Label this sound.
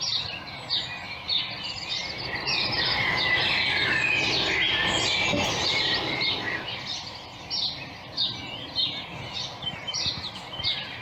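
birds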